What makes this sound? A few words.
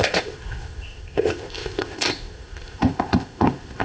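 blender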